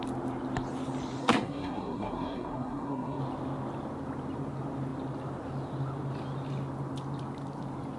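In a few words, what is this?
river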